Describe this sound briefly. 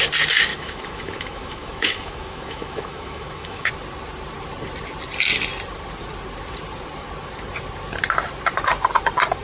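Sequins, beads and glitter tipped from small plastic containers into a glass dish: scattered clicks and taps of plastic and sequins on glass, with two brief hissing pours.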